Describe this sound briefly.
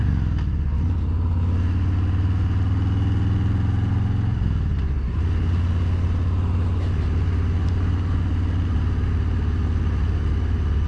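Motorcycle engine running under way, its note dropping and climbing again several times as the rider eases off and opens the throttle.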